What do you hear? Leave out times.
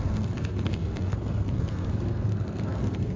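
Classic 500 cc racing motorcycles running on the starting grid, a steady low engine drone.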